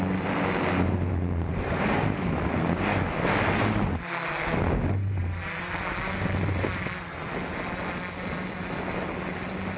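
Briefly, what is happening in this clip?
F450 quadcopter's four SunnySky 980KV brushless motors and 10-inch propellers buzzing in flight, picked up by the onboard camera.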